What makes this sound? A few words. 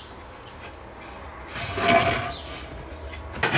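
handsaw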